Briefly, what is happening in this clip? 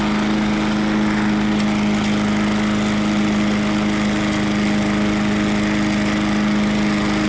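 Tecumseh engine of an MTD Lawn Chief 3.75 hp push mower running steadily at an even speed. It runs after dirt in the line to the carburetor was cleared.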